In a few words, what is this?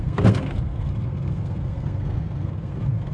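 fish splash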